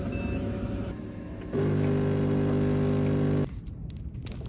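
Automatic touchscreen coffee machine running with a steady hum that starts about two seconds in and cuts off about two seconds later. After it comes faint crinkling of aluminium foil being handled.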